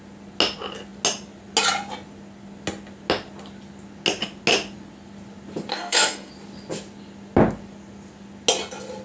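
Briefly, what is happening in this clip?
Metal ladle and fork clinking, knocking and scraping against a frying pan and glass jars while sautéed green beans are spooned and pressed into the jars; irregular clinks, sometimes several in quick succession, over a faint steady low hum.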